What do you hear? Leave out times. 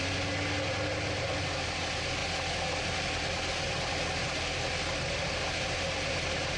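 Evinrude 225 H.O. two-stroke V6 outboard running steadily at planing speed under towing load, mixed with the rush of water and spray from the wake.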